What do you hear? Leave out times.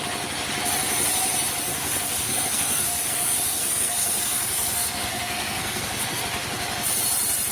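Vertical bandsaw mill running with a steady whine while a log is fed through the blade in repeated cuts.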